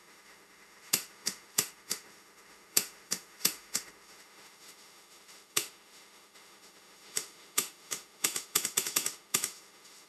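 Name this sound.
clicks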